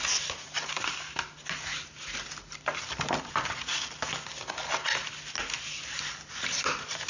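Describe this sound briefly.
White cardstock being folded along its score lines and creased flat with a bone folder: irregular paper rustling and sliding with scattered light taps and scrapes.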